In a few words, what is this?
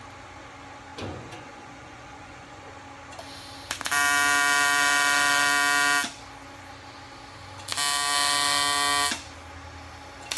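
TIG welder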